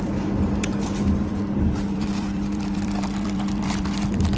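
Steady low electrical hum from the switched-on HS-LC2000 laser cleaning machine. Over it, thin paper rustles and crinkles faintly as it is handled over the laser head.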